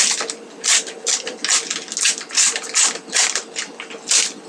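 A collectible sticker/card packet wrapper being torn open and worked by hand, a series of short, sharp crackles about two a second.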